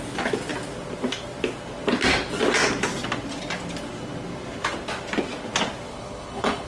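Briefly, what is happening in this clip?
Hard plastic parts of a Fisher-Price Sit-Me-Up floor seat clicking and knocking together as a leg is pressed into the seat's base.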